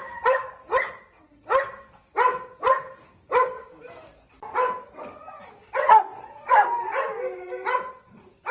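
Dogo Argentino barking over and over, sharp barks coming one or two a second, running into wavering, overlapping calls between about six and eight seconds in.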